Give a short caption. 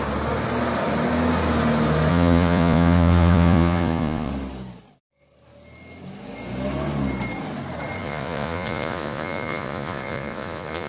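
Forklift engine revving up and held high while it works the paper-roll clamp.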